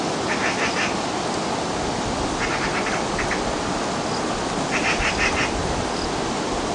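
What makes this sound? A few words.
animal call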